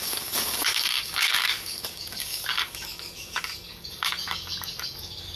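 Plastic packaging crinkling and rustling in a few short bursts as it is handled, loudest about one and a half seconds in, with a few small sharp clicks.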